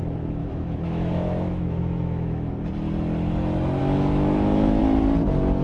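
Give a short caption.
KTM 1290 Super Adventure R's V-twin engine running at road speed.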